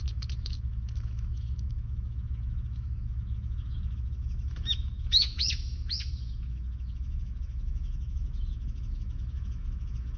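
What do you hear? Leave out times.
Wild bird calling.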